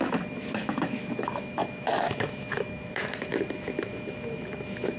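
Hard plastic clicking and knocking as a capsule blender's orange body is turned over and fiddled with in an attempt to open it. The clicks come thick at first and thin out about four seconds in.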